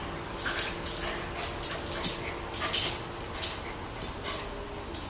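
A dog's claws clicking and skittering on a tile floor as it bounces around in play: about fifteen sharp clicks at an uneven pace, starting about half a second in.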